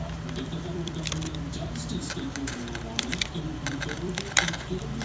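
A television news voice talking faintly in the background, with scattered light clicks and taps close by.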